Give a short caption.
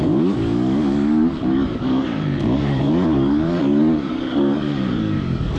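KTM motocross bike's engine being ridden hard on a dirt track, revving up and backing off again and again, its pitch climbing and dropping with the throttle and gear changes.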